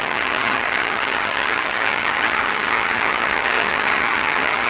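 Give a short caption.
Audience applauding steadily, a dense and even clapping.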